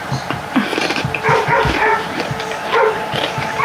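Pit bull barking in a run of short calls.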